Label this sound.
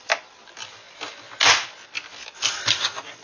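laptop casing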